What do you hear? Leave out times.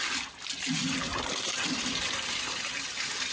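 Rushing water.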